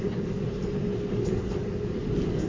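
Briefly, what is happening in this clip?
Amtrak Cascades passenger train running at speed, heard from inside the coach: a steady rumble of wheels on rail with a constant hum.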